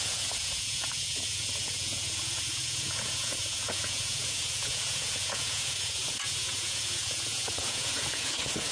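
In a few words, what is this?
ambient noise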